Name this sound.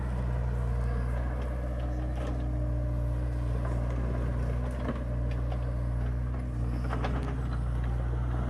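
excavator engine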